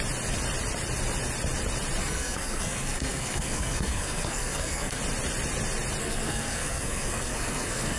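Steady hiss of microphone and room noise, with faint, irregular ticks from a stylus writing on a tablet screen.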